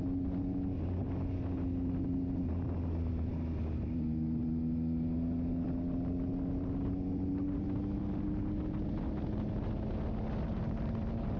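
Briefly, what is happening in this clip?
Yamaha Tracer 9 GT's 890 cc inline three-cylinder engine running under way, heard from the rider's seat with wind noise on the microphone.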